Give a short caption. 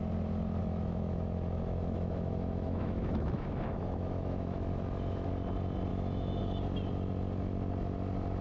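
Honda motor scooter's engine running at a steady cruise, recorded on board, with a few short knocks here and there.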